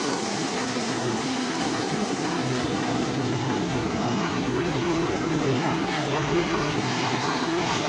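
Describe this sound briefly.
A pack of dirt modified race cars' V8 engines running together on the track, a steady loud drone whose pitch wavers up and down as the cars circle.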